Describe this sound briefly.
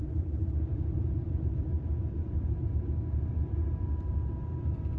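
Mercedes-Benz coach heard from inside the passenger cabin: a steady low engine and road rumble, with faint whining tones that shift in pitch now and then.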